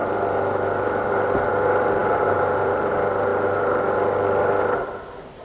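Pressure washer running with a steady hum while it pressurises a hyperbaric test chamber, then switched off abruptly about five seconds in.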